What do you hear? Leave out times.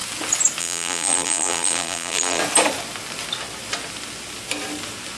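Spatula scraping and tossing fried rice in a cast-iron skillet, over a faint sizzle from the pan with the burner just turned off.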